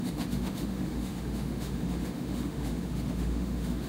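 Felt-tip marker pen writing on lined spiral-notebook paper: faint, short scratching strokes as letters are formed, thicker in the first couple of seconds.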